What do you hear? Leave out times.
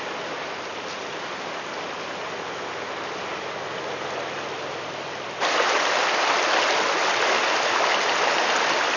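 Steady rush of a stream's running water.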